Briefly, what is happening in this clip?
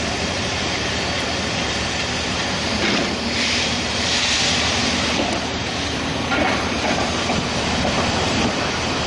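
Liebherr 954 scrap handler working a scrap pile.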